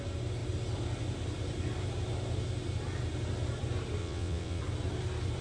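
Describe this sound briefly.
Diesel train idling with a steady low rumble.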